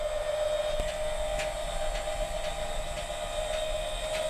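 Fifth-wheel camper's powered landing-gear jacks running, a steady motor whine as the jacks retract and let the camper's weight down onto the truck's hitch, with a few faint ticks.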